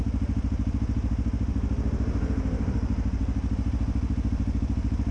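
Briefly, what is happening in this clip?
Motorcycle engine idling steadily, with a single sharp click shortly before it revs up and pulls away.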